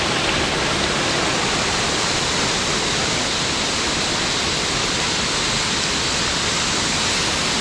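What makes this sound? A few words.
stream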